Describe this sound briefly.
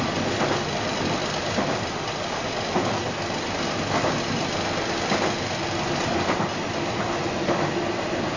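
Single-track local diesel railcar running, heard from the driver's cab: a steady engine and running drone, with the wheels clicking over rail joints every so often.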